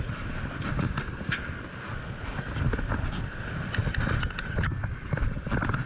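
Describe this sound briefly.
Wind buffeting the microphone and water lapping and slapping around a small boat, with frequent short clicks and knocks scattered throughout.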